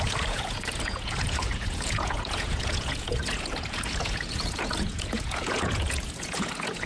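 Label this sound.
canoe paddling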